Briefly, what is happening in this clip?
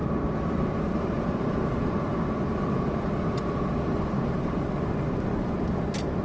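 Car driving at highway speed: steady tyre, wind and engine noise, with faint drifting tones.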